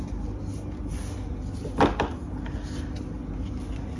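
A sharp double knock about two seconds in, over a steady low hum.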